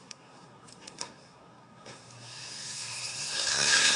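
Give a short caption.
A high-speed handheld die grinder polishing the ports of an aluminium two-stroke motorcycle cylinder.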